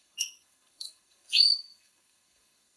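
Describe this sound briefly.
African grey parrot calling.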